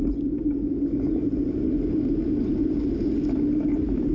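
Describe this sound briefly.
Steady wind and road rumble on a bicycle-mounted action camera riding along a paved city bike lane, with small rattling clicks from bumps and car traffic running alongside.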